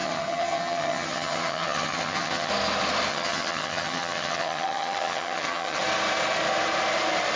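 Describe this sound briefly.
Heavy diesel machinery working on a maize silage clamp.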